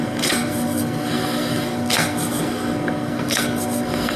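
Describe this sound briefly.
Small hand carving chisel paring end grain off an elm egg held in the hand.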